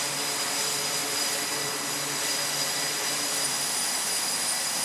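Jet aircraft engines running on a carrier flight deck: a steady, even wash of noise with a faint high whine.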